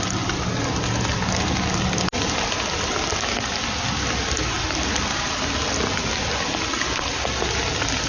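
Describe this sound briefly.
Steady light rain falling, with many single drops ticking sharply and irregularly close by.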